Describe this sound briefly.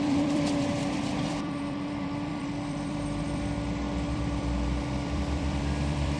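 Claas Jaguar 980 forage harvester chopping corn for silage, with a Fendt 820 Vario tractor and dumper trailer running alongside: a steady machine drone with a constant hum. The sound shifts abruptly a couple of times.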